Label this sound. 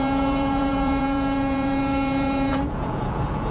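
air horn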